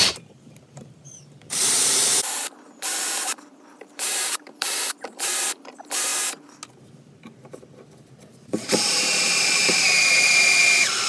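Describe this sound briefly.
Cordless drill-driver running in short bursts, driving screws through a steel hinge into wood.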